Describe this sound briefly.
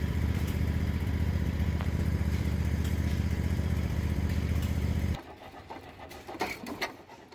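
Antique hit-and-miss gas engines running, heard as rapid ticking and clatter from their firing and valve gear.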